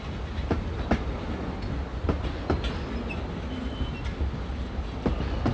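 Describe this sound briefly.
Narrow-gauge passenger coaches rolling past close by, with a steady rumble and frequent sharp clicks from the wheels over the rail joints.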